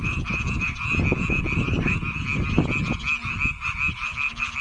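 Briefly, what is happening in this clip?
A chorus of many frogs calling together, a steady, dense, fast-pulsing trill.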